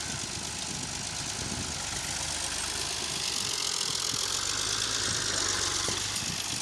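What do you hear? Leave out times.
Fiat tractor's diesel engine running as it pushes a front-mounted reaper through standing wheat, with the reaper's cutter bar clattering.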